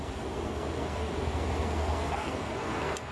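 Hand pop-rivet gun being squeezed on a rivet through a two-part pulley, with one sharp click about two and a half seconds in, over a steady low rumble.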